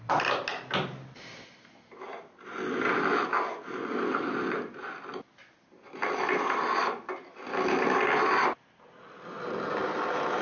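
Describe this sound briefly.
Small spokeshave shaving the curved edge of a clamped wooden blank.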